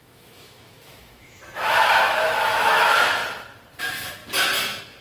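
Steel trowel scraping across a wall, spreading and burnishing a burnt-cement effect coating. One long rasping stroke starts about two seconds in, followed by two short strokes.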